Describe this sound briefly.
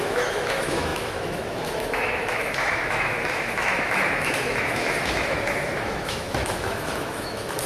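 Table tennis ball clicking off bats and table in quick exchanges during a rally, with background voices.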